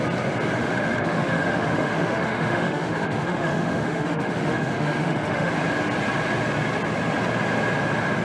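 A moving bus heard from inside the cabin: steady rumbling engine and road noise with a steady high whine. It cuts off suddenly near the end.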